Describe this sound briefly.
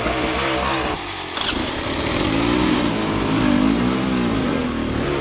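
Beta 300 RR two-stroke dirt bike engine revving up and down in repeated short throttle bursts, working at low speed over rocky ledges.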